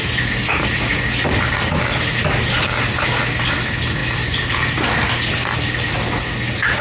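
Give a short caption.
Steady rushing hiss of running water with a low constant hum under it, from the kitchen.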